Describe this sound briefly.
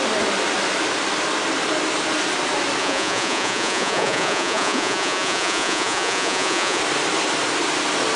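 Hair dryer running steadily, a loud even rushing noise with no breaks, with faint murmured voices beneath it.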